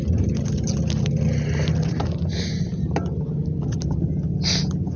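Steady low rumble of riding a bicycle on a paved path: wind buffeting the phone's microphone and tyre noise, with scattered small clicks and rattles.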